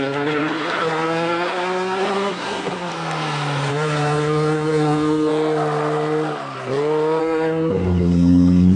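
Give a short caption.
Race car engine.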